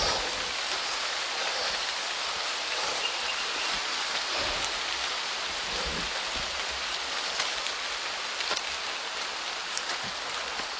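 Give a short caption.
Steady rain falling through the forest canopy and onto the leaf-covered ground, an even hiss, with a few soft low thumps.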